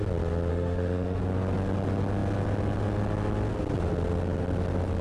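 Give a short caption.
Kawasaki Z250's parallel-twin engine accelerating hard.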